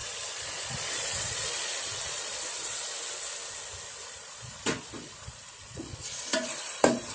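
Chilli-and-turmeric water poured into hot oil and vegetables in a stainless steel pan, sizzling loudly at first and dying down over about four seconds. Near the end a steel spoon knocks against the pan a few times while stirring.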